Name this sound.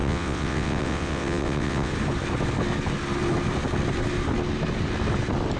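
motorcycle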